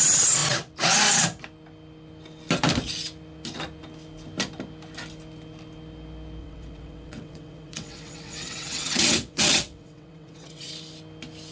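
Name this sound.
cordless drill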